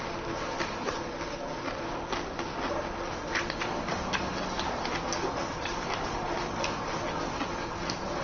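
Close-up eating sounds: a mouthful of rice and fried chicken being chewed, with scattered sharp, irregular mouth clicks and smacks.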